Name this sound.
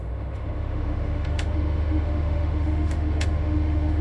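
machine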